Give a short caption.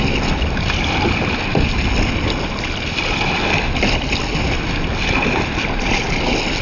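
Choppy water lapping against a plastic sit-on-top kayak's hull.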